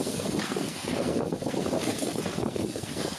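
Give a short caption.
Rakes scraping and crackling through dry fallen leaves on pavement in quick, irregular strokes, with wind on the microphone.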